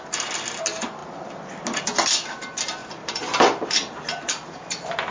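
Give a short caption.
Scattered metal clinks and taps as the thumb screws holding a kerosene heater's wick holder are worked loose and taken out, with the screwdriver and screws knocking against the heater's metal parts at irregular intervals.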